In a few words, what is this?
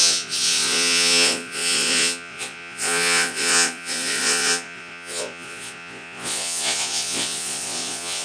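wood lathe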